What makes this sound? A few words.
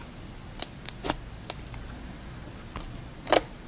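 slime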